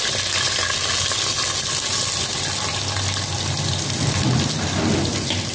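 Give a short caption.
Sliced shallots sizzling in hot oil in a clay pot, a steady frying hiss. A spatula stirs them.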